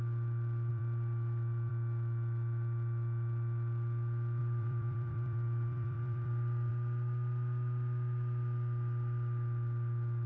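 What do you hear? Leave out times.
RC plane's motor and propeller heard from the onboard camera, running at a steady throttle as a loud, constant drone.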